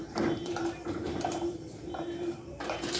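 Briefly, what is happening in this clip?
A wooden spoon stirs thick tomato sauce in a metal saucepan, scraping and knocking against the pot in irregular clicks.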